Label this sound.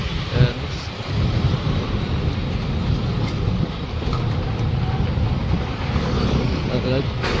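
motorcycle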